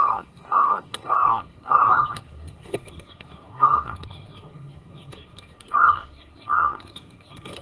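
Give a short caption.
Turtledove calling: a fast rattling trill.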